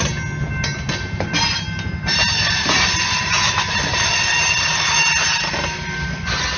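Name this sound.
freight train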